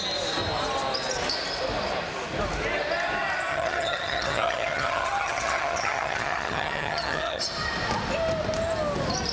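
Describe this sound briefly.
Basketball being dribbled and bounced on a hardwood court during play, with players and spectators calling out, echoing in a large sports hall.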